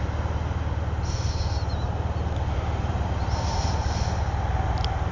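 Motorcycle engine idling at a standstill, a steady low rumble, with two short hisses about a second and a half and three and a half seconds in.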